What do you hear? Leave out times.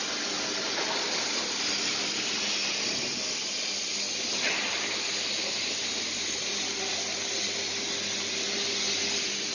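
Silicone rubber extrusion and curing line running.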